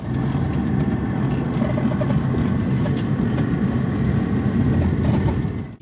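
Steady vehicle engine rumble with road noise, starting abruptly at an edit and fading out just before the end.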